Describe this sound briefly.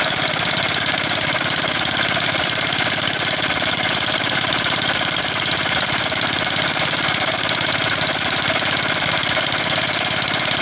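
Small engine of a wooden outrigger fishing boat running steadily while under way.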